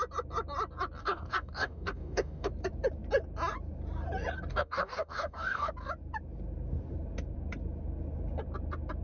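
A woman laughing hard in rapid, breathy pulses for about six seconds, broken by a short pause in the middle. A few sharp clicks follow, over the steady low hum of the car's cabin.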